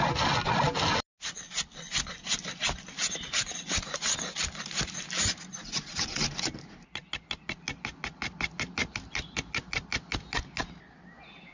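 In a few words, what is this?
wood carving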